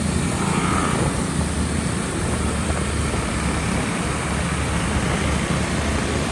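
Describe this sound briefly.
Motorcycle engine running steadily at cruising speed, with wind and road noise rushing over the microphone.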